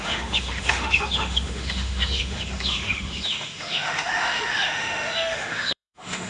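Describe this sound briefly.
Chickens clucking, many short calls in quick succession.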